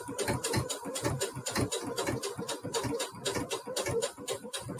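Singer Heavy Duty 6800C sewing machine running slowly in straight stitch, its needle mechanism ticking steadily at about seven strokes a second.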